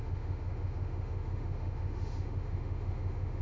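Semi-truck diesel engine idling steadily, heard from inside the cab as an even low throb. A short faint hiss comes about one and a half seconds in.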